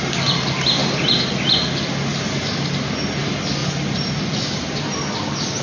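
Outdoor ambience: a steady low hum under repeated short, high chirps, with a few faint clicks about a half and one and a half seconds in.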